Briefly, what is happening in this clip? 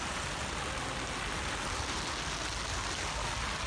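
Fountain water jets spraying and splashing into the basin, a steady hiss like heavy rain.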